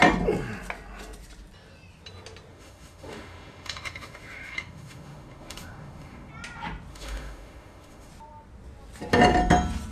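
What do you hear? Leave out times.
Intermittent metallic clinks and clanks of hand tools and a Jeep Wrangler JK's front brake caliper being handled as the caliper is unbolted, lifted off the rotor and hung up.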